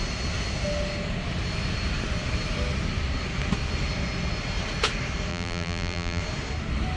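Jet airliner noise: a steady rushing sound from the engines and airflow, with a single sharp click about five seconds in.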